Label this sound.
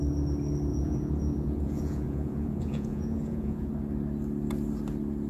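engine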